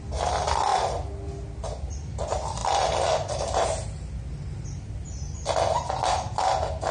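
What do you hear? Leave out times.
A kitten playing with a small ball on a tile floor: irregular scuffs, knocks and rolling of the ball and paws on the tiles, in several short bursts.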